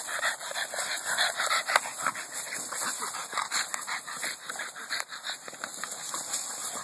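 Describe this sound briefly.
Two Boston terriers making excited dog noises as they play rough with a large inflatable ball, over a dense, irregular run of quick scuffling sounds.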